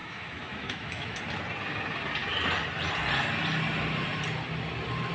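Wrench work on the bolts of a motorcycle engine's top end: a few sharp metallic clicks and clinks, over a vehicle engine running in the background that swells midway through.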